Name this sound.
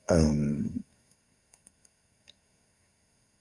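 voice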